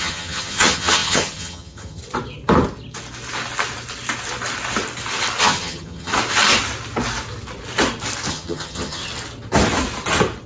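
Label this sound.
rooster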